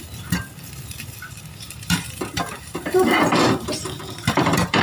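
Popcorn kernels popping inside a closed double-sided frying pan on a gas stove: a few scattered sharp pops, with a short denser burst of popping and sizzling about three seconds in. These are the last unpopped kernels bursting.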